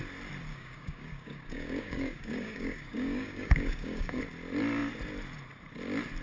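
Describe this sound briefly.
Enduro dirt bike engine heard from the rider's helmet, revving up and down constantly as it is ridden over a rough trail, with knocks and rattles from the bike over bumps.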